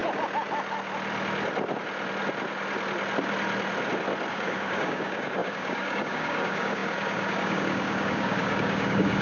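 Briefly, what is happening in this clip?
Rice combine harvester engine running steadily.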